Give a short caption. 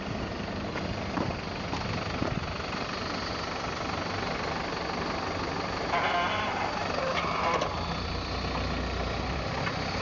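Mercedes-Benz Unimog's diesel engine running steadily while its front plow blade pushes snow.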